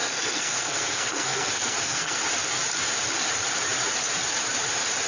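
Heavy rain falling steadily on a corrugated metal roof, an even, unbroken hiss.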